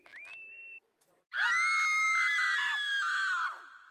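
A girl screaming, one loud, high-pitched scream held for about two seconds and falling away at the end, in a staged school-shooting scene. Just before it, in the first second, a short high whistled note slides up.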